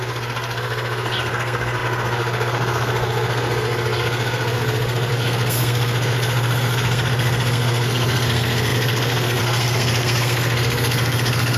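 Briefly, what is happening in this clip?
A steady low engine or motor hum, growing gradually louder.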